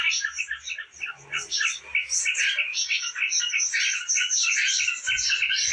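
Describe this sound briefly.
Recorded bird calls for trapping played loudly through an HP6000 horn tweeter (long-funnel treble horn speaker) on a small amplifier.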